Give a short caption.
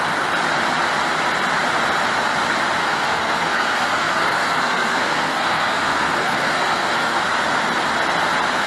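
Steady rush of a waterfall's falling water.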